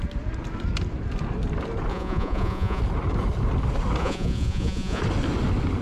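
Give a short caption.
Wind buffeting the action-camera microphone as a Specialized Turbo Levo electric mountain bike rolls fast down a dirt trail.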